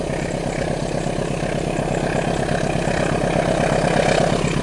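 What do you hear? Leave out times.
Diesel locomotive hauling a passenger train, its engine drone growing louder as it approaches.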